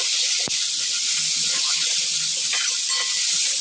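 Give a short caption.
Diced vegetables sizzling in hot mustard oil in a steel kadhai, with the spoon now and then clicking and scraping against the pan.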